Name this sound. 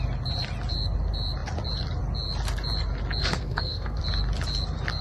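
cricket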